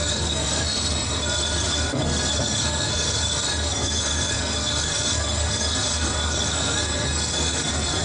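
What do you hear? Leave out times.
Lathe facing a wheel brake drum: the cutting tool makes a steady high-pitched metallic noise over the low hum of the machine.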